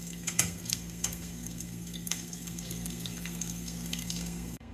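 Hot oil sizzling and crackling in a frying pan, with a scattered sharp pop now and then; it cuts off suddenly near the end.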